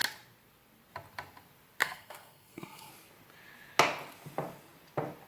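Diagonal cutting pliers snipping off excess component leads on the underside of a circuit board: a string of short, sharp clicks, with a louder knock about three and a half seconds in.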